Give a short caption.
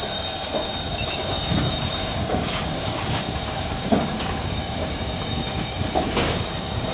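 Steam locomotive standing on a turntable while it is turned, its steam hissing steadily with scattered knocks and clanks.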